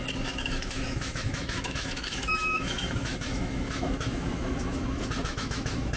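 Inverter resistance spot welder joining a replacement steel quarter panel, giving a steady loud buzzing hiss. Two short high beeps come about two and a half seconds in and again near the end.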